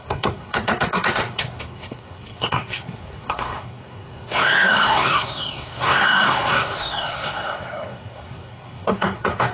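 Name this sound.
drill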